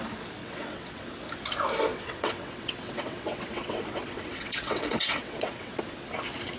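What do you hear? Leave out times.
A person chewing tender braised beef stew and rice eaten by hand, with sharp mouth clicks at irregular intervals.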